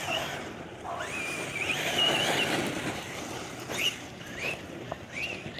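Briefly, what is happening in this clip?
Traxxas Rustler VXL RC truck's brushless motor whining in several bursts.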